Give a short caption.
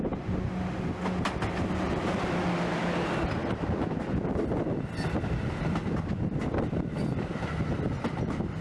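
NJ Transit Raritan Valley Line train of multilevel coaches approaching and passing close by: a loud, steady rumble with a low hum and scattered sharp clicks from the wheels on the rails.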